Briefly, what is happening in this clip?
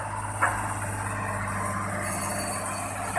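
Single-drum vibratory road roller running steadily with a low hum as it moves over loose stone road base.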